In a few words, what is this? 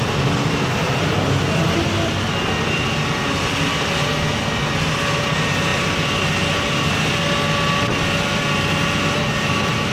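excavator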